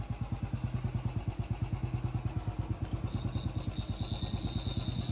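Royal Enfield Classic's single-cylinder engine running at low revs with an even, rapid beat of about nine pulses a second as the bike rolls up and idles. A thin high-pitched tone sounds for about two seconds past the middle.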